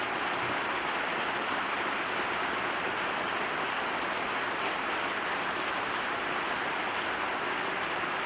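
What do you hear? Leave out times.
Large audience applauding, a dense, steady clapping that holds at one level throughout.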